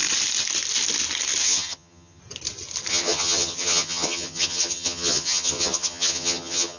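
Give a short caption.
Plastic courier mailer bag and wrap being torn open and crinkled by hand.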